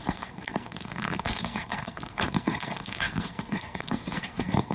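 Fingernails picking and scratching at a clear sticker seal on a cardboard box, making irregular crinkling clicks and small scrapes as they try to lift its edge.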